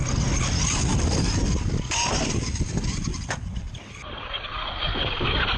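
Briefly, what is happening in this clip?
Kyosho Rage 2.0 RC truck running hard on dirt and sand. Its 14-turn brushed electric motor whines up and down in pitch with the throttle, over a rush of tyre and wind noise and several sharp knocks from bumps and landings.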